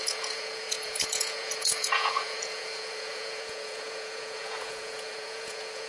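Metal bar clamps clicking and knocking as they are set and tightened on a glued-up board, a handful of sharp clicks in the first two and a half seconds. After that only a steady faint hum remains.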